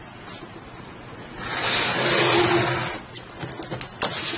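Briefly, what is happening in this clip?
Cardstock being handled and cut with a hobby knife along a steel ruler.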